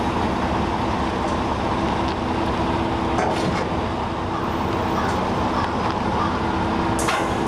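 Pickup truck's 5.3-litre V8 running steadily at low revs as the truck creeps up to a car trailer for loading, a low even engine hum under a broad rushing noise. Two brief sharp clicks, one in the middle and one near the end.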